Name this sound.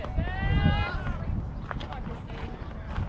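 softball bat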